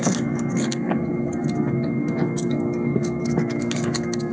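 Handling noise: soft scattered taps and rustles as foam squishy toys and a red plastic basket are handled up close, over a faint steady hum.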